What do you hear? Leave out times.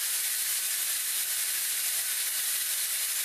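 Loud steady hiss with a faint low hum underneath.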